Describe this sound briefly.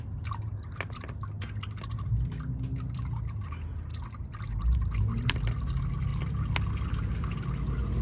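Engine oil trickling in a thin stream from the open drain plug hole of a 2018 Subaru Impreza's oil pan into a plastic drain pan full of oil, with many small irregular splashes and drips. The last of the old oil is draining out.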